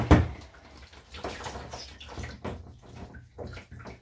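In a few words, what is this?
shower sprayer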